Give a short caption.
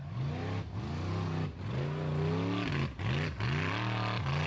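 Unlimited-class Formula Offroad buggy's engine revving hard, its pitch surging up and down again and again as the throttle is worked under load on a steep dirt climb. Many short sharp cracks run through it.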